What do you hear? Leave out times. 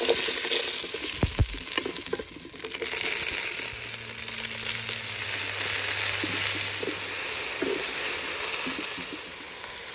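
Food hitting hot oil in an aluminium pot over a wood fire.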